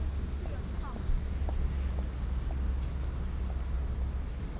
Lane, Sec., Anhe Rd., Da'an Dist. - walking in the Street
walking in the Street, Very hot weather